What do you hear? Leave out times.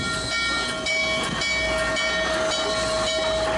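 Norfolk & Western 611, a streamlined 4-8-4 J-class steam locomotive, moving slowly past at close range.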